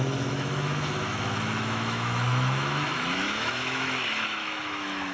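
Car engine revving hard through a burnout, with the rear tyre spinning and smoking against the pavement. The engine pitch holds, swells up and back down a little past halfway, then stays high, with a steady hiss of tyre noise throughout.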